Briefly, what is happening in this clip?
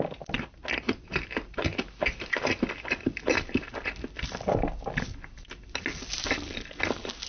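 Close-miked chewing of a mouthful of chocolate cake: a steady run of many small clicks and smacks.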